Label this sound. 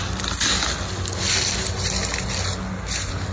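footsteps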